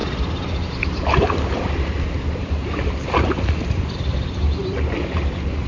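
Small river waves lapping and sloshing at the water's edge over a steady low rumble, with two clearer splashes about a second and a half and three and a half seconds in.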